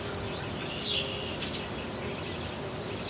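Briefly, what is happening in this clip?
Forest ambience: a steady high-pitched drone of insects.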